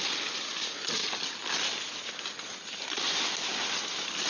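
Leafy undergrowth and brush swishing and crackling as a person moves through it swinging a machete, with five sharp swishes at irregular intervals and rustling in between.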